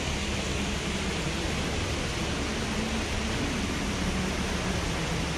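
Fountain water splashing and falling steadily, a constant hiss.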